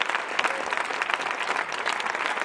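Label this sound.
crowd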